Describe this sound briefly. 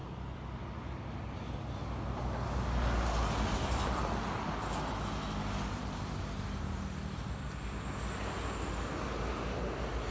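Road traffic on a busy highway: trucks, buses and motorcycles passing in a steady rumble.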